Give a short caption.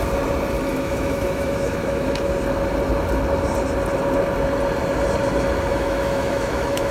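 Steady background drone with one constant mid-pitched tone over a low rumble, unchanging throughout, with a couple of faint ticks.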